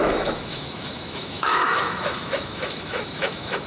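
A crow caws once, loud and short, about halfway through, after the fading tail of a heavy hit. Faint, evenly spaced ticks follow.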